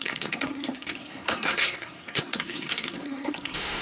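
Irregular small clattering clicks and knocks, several a second and uneven. About three and a half seconds in, a short burst of steady hiss cuts off suddenly into silence.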